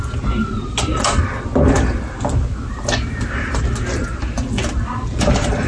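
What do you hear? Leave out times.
Metal spatula scraping and clinking against a sheet pan as roasted vegetables and meat patties are turned, with a few sharp clinks.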